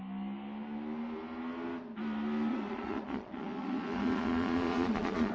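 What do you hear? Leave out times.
Racing car engine at high revs, held steady.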